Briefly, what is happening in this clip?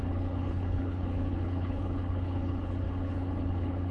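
Steady low mechanical drone of a running motor, even in level throughout.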